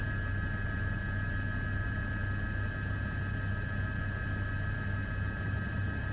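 Steady drone of an aircraft carrying the camera: a constant low hum with a steady higher whine over it, unchanging throughout.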